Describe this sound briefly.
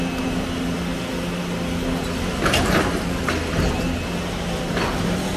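Heavy machine's diesel engine running at a steady speed, with about half a dozen sharp clanks and knocks scattered through.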